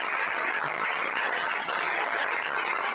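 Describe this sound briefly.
Audience applauding steadily, the applause that closes a stand-up comedy set.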